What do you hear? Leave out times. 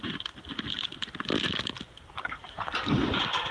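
A horse crunching and chewing hard peppermint candies close up: an irregular run of crisp crunches.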